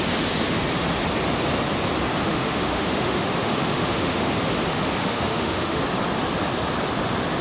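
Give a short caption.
Steady rush of a shallow, rocky river's white water, an even hiss that does not change.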